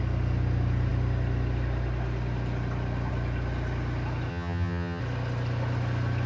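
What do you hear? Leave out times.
A narrowboat's inboard engine running steadily at low speed beneath a concrete road bridge.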